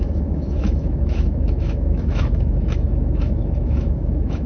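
Crunchy chewing of breaded fried pickle fries with a crispy coating, irregular crunches a few times a second. A steady low hum runs underneath.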